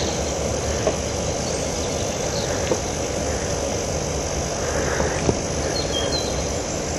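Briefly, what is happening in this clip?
Woodland ambience: a steady, high-pitched chirring of insects such as crickets, with scattered short bird chirps and a few faint snaps.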